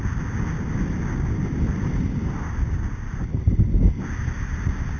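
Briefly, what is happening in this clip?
Wind rushing over the microphone of a head-mounted action camera while skiing downhill, with the skis hissing and scraping over the snow.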